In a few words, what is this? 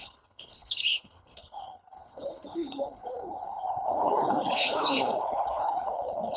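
songbird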